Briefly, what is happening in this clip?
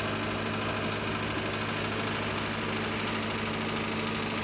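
Diesel engine of a CAT 257B2 compact track loader idling steadily.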